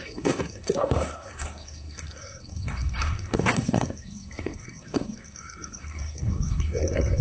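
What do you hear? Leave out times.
Outdoor ambience picked up by a hand-held phone while walking: intermittent low rumbles and sharp knocks from handling and wind on the microphone, a few short pitched calls, and a faint steady high-pitched whine.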